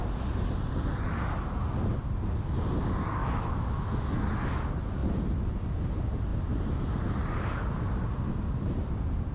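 Car driving along a road: a steady low rumble of tyres and engine, with wind rushing over the microphone and several swells of louder rushing noise that come and go every couple of seconds.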